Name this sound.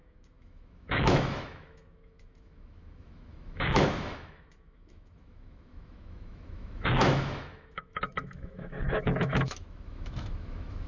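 rifle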